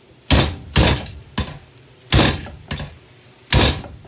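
Heavy blows smashing a Bissell hand-held vacuum cleaner apart: a quick pair of loud strikes, then two more spaced over a second apart, with lighter knocks between.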